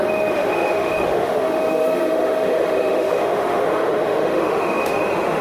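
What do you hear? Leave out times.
Kirby Generation 3 upright vacuum cleaner switched on.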